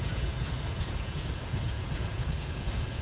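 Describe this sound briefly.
Two-section 2TE116 diesel locomotive passing close by, hauling a freight train of tank wagons, its diesel engines running with a steady rumble and a faint whine.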